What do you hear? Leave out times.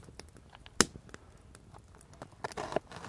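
Irregular sharp pops and crackles from a wood fire in a folding steel camp stove, along with a knife slicing onion on a cutting board.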